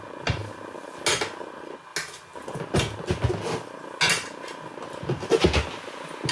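Tyre levers clinking and knocking against a motorcycle's spoked wheel rim as a new rear tyre is levered on by hand: a series of sharp metal clacks at irregular intervals.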